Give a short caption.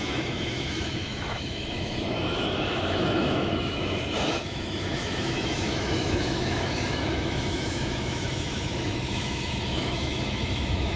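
Oxy-acetylene cutting torch flame burning with a steady hiss against steel, heating a wheel bearing race to a red-hot stripe so the race will shrink and drop out of its bore.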